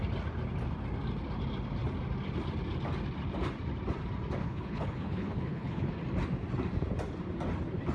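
Train of coaches rolling along, their wheels clicking irregularly over the rail joints. Underneath is a steady low running noise from the Class 45 diesel locomotive's Sulzer twin-bank 12-cylinder engine hauling them.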